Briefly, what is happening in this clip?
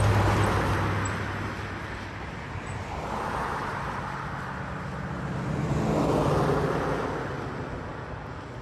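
Road traffic.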